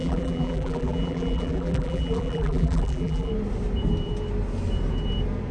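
Kramer KT407 telescopic wheel loader's diesel engine running, heard from inside the cab, with its reversing alarm giving short high beeps about once a second as the machine backs up.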